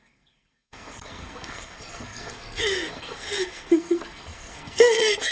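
About a second of near silence, then steady outdoor background noise. Over it come a few short, wavering vocal sounds, clustered toward the end.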